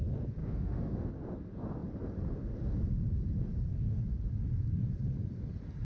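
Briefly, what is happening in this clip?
Heavy wind buffeting on a chest-mounted GoPro's microphone from a bike coasting fast downhill: a loud, steady low rumble that eases briefly a few times.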